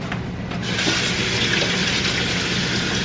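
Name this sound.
faucet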